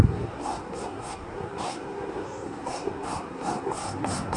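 2B graphite pencil scratching on textured drawing paper in about a dozen short, quick, irregular strokes, as strands of hair are sketched in; faint.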